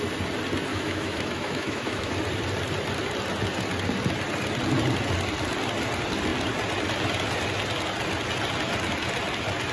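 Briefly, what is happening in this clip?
H0-scale model freight train, an electric locomotive hauling a string of red hopper wagons, rolling along the track: a steady rattling hiss of small wheels on rails that grows louder as the wagons pass close.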